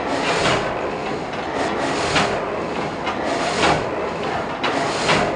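Frame saw of a Dutch wind-powered sawmill cutting a log: the reciprocating frame of vertical blades rasps through the wood about once every second and a half, four strokes, over a steady machinery rumble.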